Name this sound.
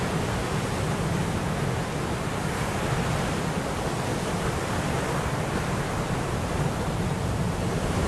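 noise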